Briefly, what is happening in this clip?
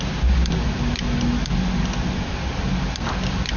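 Scattered, irregular clicking of a computer mouse and keys, some clicks coming in quick pairs, over a low steady hum.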